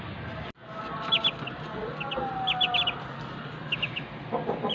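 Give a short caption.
Aseel chickens: young chicks giving short high peeps in quick clusters of two to four, with a hen's lower clucks, over a steady background hiss.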